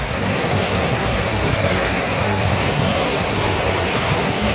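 Steady rush of water from a waterfall and its stream.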